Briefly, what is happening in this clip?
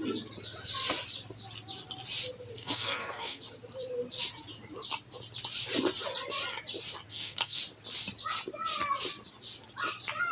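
Birds chirping quickly and continuously.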